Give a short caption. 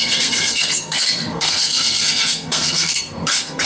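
Kitchen knife being sharpened.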